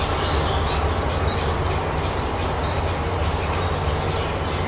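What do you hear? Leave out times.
Wild birdsong.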